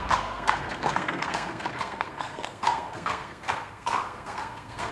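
Horse's hooves clip-clopping on a hard street at a steady pace, about three strikes a second.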